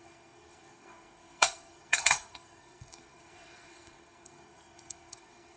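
Sharp metallic clinks from soldering tools and the helping-hands jig being handled: one about one and a half seconds in, then a quick pair half a second later, followed by a few faint ticks.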